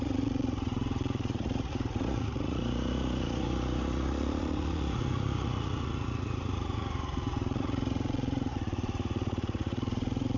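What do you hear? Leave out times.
Husqvarna FE350 single-cylinder four-stroke dirt bike being ridden off-road, its engine note rising and falling over and over as the throttle is opened and closed.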